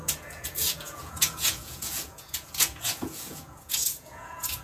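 Knife scraping and shaving the thick peel off a cassava root by hand, in short, irregular strokes about every half second.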